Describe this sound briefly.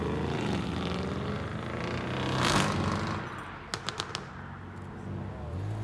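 Several tuned performance cars, among them Audi RS wagons and a BMW M2, accelerating hard past one after another, engines revving up through the gears. Sharp exhaust bangs come several times.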